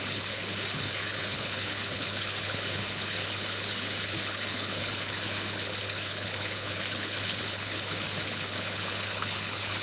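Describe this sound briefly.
Steady hiss-like background noise with a low hum underneath, no clear animal calls or distinct events.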